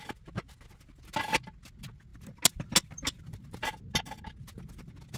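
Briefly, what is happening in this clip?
Irregular clinks, taps and scrapes of hand tools and metal strut parts being handled.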